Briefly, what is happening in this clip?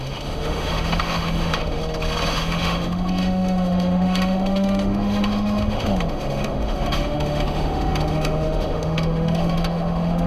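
Inside a rally car at speed on a gravel stage.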